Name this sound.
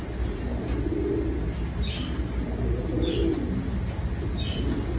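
pigeon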